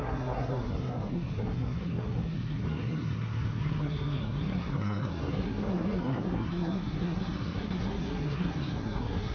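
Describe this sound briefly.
Bajaj Pulsar NS200's single-cylinder engine running under way, with wind buffeting the microphone.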